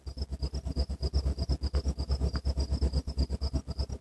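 Steady high-pitched trilling of insects in summer woods, over a louder low rumble that flutters rapidly and unevenly.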